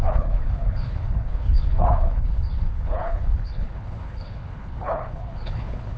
a backyard on Pooley St